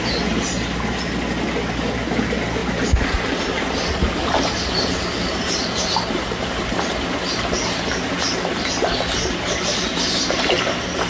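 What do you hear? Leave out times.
Water sloshing and trickling with small crackling pops, over a steady low hum.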